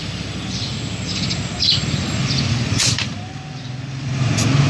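Sharp click and short puff of air, twice about three seconds in, as an air chuck is pressed on and pulled off the motorcycle tyre's valve to check and top up the pressure after a plug repair. A steady low hum runs underneath.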